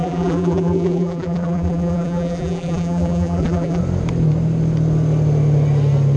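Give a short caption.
Classic racing motorcycle engine of up to 500cc, heard on board at race pace: the revs drop and climb again several times as the bike rolls off and accelerates through the corners.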